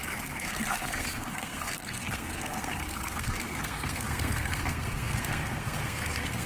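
Water poured in a steady stream from a plastic bottle into a plastic bucket of powdered creamer, splashing into the wet powder.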